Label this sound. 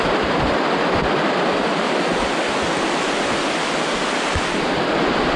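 creek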